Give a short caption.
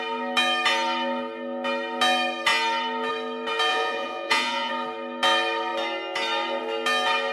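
A ring of church bells swinging into a full peal. After a few faint knocks.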